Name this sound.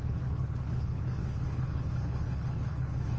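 diesel engine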